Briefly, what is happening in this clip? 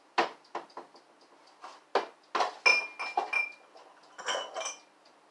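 Kitchenware clattering: an irregular series of knocks and clinks of dishes, pots and utensils, several ringing briefly.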